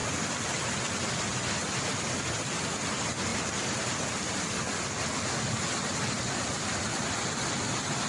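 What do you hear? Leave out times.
Muddy floodwater rushing past in a fast torrent, a steady dense roar of water.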